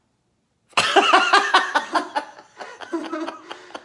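Hearty human laughter in quick, choppy bursts, starting suddenly about a second in after a moment of dead silence.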